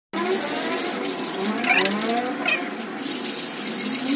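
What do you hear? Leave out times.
A power saw cutting strips of WPC (wood-plastic composite) panel, its motor pitch rising and falling as it works through the cut.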